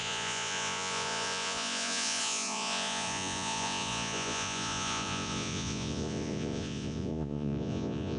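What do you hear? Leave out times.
Yamaha KT100 two-stroke kart engine running at high revs.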